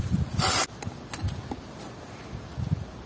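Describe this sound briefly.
Folding pruning saw cutting through a thin wooden branch.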